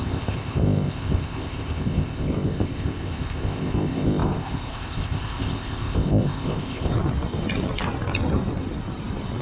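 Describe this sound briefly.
Riding noise from a bicycle-mounted action camera: tyre rumble on asphalt and wind on the microphone, with irregular low surges and bumps.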